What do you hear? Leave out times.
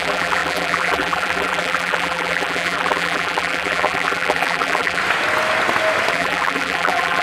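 Large concert audience applauding, dense steady clapping from many hands.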